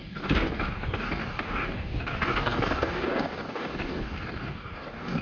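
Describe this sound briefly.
Specialized Enduro mountain bike descending a loamy dirt trail: a steady rumble of tyres on dirt, broken by frequent short knocks and clatters from the bike over bumps.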